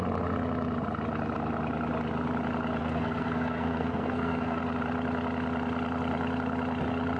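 Lamborghini Urus twin-turbo V8 idling steadily.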